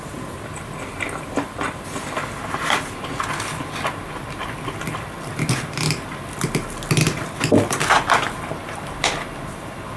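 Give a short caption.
Plastic spoon and fingers working food in a plastic bento tray: scattered light clicks, taps and short scrapes at irregular intervals.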